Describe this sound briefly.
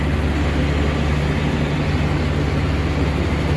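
Large turbocharged diesel engine idling steadily.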